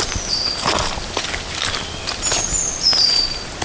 Part of the Sounds of the Neolithic SDRLP project funded by The Heritage Lottery Fund and WDDC.